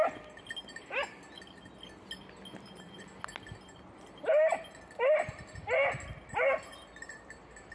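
Beagle baying on a hare's scent: six short, pitched barking bays, two spaced about a second apart, then four in quick succession about halfway through.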